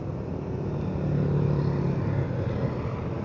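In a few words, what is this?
motorcycle engine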